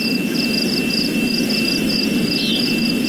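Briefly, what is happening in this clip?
Night insects chirping in a fast, even pulse.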